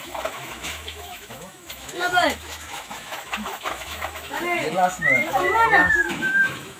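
Indistinct voices of people calling and talking in the background, in short stretches that come and go, busiest in the second half.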